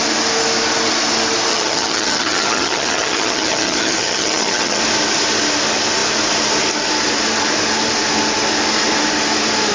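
Turnigy 2218 2100KV brushless outrunner motor driving a scratch-built water jet pump under heavy load, drawing about 450 W. It gives a steady, loud whine over a rushing hiss, and the whine falls in pitch near the end as the motor winds down.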